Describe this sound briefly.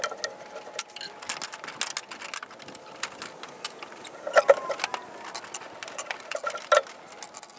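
Kiln-dried oak boards and thin wooden stickers clacking and clattering as they are handled and stacked.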